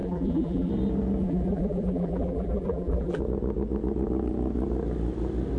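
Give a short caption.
Superbike engine running under way at speed.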